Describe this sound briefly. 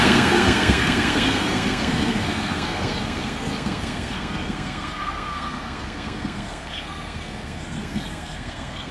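Alstom Coradia LINT diesel railcar running past on the rails and fading away, with faint bird chirps over the quieter stretch.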